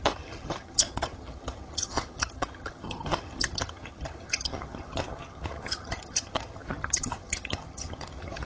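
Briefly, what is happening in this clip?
Close-miked biting and chewing of a mango-shaped treat with a green shell and orange inside, full of rapid small crunching crackles over a steady low hum.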